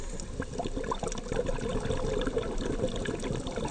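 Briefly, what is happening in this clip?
Muffled, steady rush and slosh of water heard underwater through a sealed camera housing, with fine crackling clicks throughout.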